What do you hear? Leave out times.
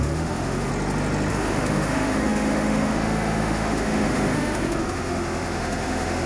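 UAZ-469 engine running.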